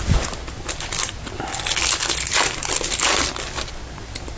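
Foil wrapper of a silver baseball card pack being torn open and crinkled by hand, in a run of irregular crackles that are loudest a little past the middle.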